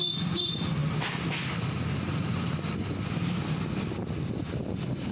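Motorcycle engine running steadily with wind and road noise on the microphone while riding, with a brief high-pitched tone at the start. The sound cuts off suddenly near the end.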